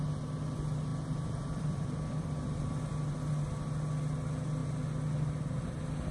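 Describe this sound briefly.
John Deere T550 Hillmaster combine harvester running at harvesting load while cutting standing wheat: a steady engine and machinery drone with a constant low hum.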